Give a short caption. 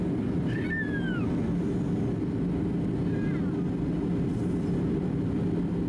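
Steady in-cabin noise of a Boeing 737-700 in descent, heard from a window seat by the wing: the CFM56-7B engines and the airflow over the fuselage, an even rush with a low steady hum.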